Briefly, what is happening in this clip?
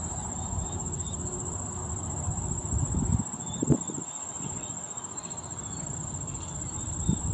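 Insects trilling in one steady, high-pitched drone.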